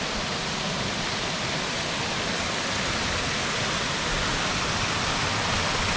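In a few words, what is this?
stream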